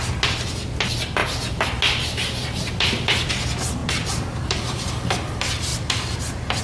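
Chalk writing on a blackboard: a run of sharp taps and short scrapes at an irregular pace, over a low steady room hum.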